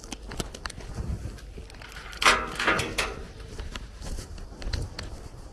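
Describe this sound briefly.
Footsteps on a gravel lane.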